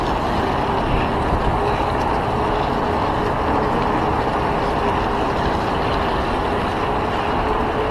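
Steady rushing noise of a moving bicycle: tyres rolling on asphalt and wind over a handlebar-mounted action camera, with a faint steady hum underneath.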